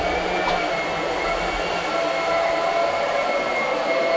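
Small electric pump running steadily as it drains a water heater through a hose, a continuous motor whine with a couple of faint steady tones over it.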